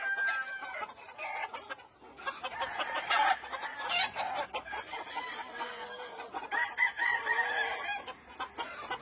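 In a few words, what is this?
rooster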